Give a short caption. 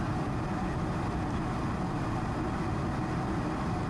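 Cabin noise of a Boeing 747-400 heard from a window seat over the wing: its GE CF6 turbofans run at a steady idle while the airliner rolls on the ground after landing, with a low rumble and a constant hum.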